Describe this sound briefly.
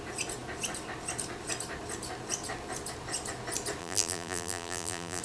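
Kenchii Sapphire grooming shears snipping through a Bedlington Terrier's coat.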